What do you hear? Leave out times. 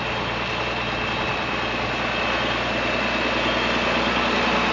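Farmall 1206 tractor's turbocharged six-cylinder diesel engine running steadily while pulling a hay rake.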